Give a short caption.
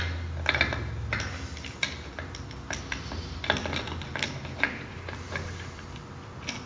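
Scattered metallic clinks, taps and light knocks of engine parts being handled and fitted by hand at the timing-chain end of a Polaris Sportsman 500 engine.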